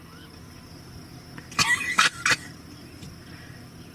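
Steady high-pitched insect trilling in grassland. About two seconds in, a quick burst of three loud, sharp sounds cuts in, and a few faint chirps follow near the end.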